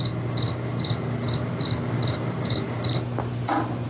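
A cricket chirping at a steady pace, about two and a half short chirps a second, stopping near the end, over a low steady hum. A single click near the end.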